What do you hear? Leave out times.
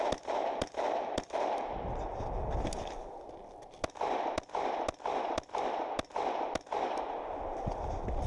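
Rifle shots fired in quick succession, heard close up from the shooter's position.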